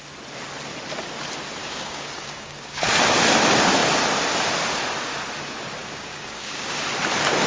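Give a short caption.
Water rushing and churning against a rock wall after an underwater rock plug blast.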